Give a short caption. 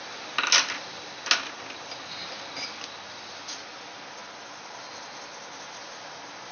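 Coloured pencils knocking.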